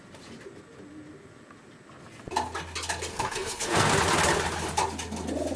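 Racing pigeons cooing in their loft. A steady low hum comes in about two seconds in, and there is a brief burst of rustling around three and a half seconds in.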